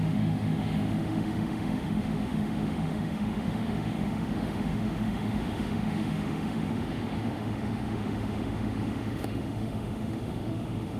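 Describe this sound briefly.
A ship's engine running steadily: a low drone with a few held tones, over a constant rush of noise.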